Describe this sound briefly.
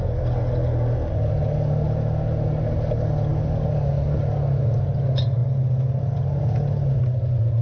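Side-by-side UTV engine running steadily at low trail speed, heard from the vehicle itself, its pitch shifting a little with the throttle.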